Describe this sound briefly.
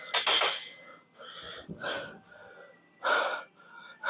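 A weightlifter's forceful, noisy breaths and gasps under a heavy barbell back squat.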